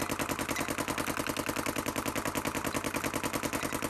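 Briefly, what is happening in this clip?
Planet Eclipse GTEK 170R paintball marker firing a rapid, even stream of shots in two long strings.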